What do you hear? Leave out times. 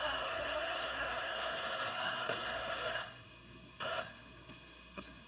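Telephone bell ringing.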